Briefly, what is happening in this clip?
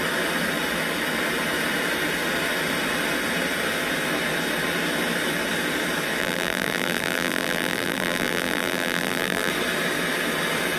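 Handheld gas torch on a yellow fuel cylinder burning with a steady hiss, its flame heating a brass fuel tank for brazing.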